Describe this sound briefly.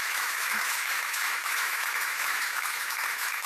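Audience of seated dinner guests applauding.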